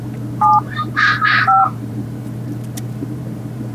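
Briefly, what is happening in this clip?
Touch-tone telephone keypad: about a dozen short two-tone beeps at uneven spacing as keys are pressed one after another. A faint steady low hum runs underneath.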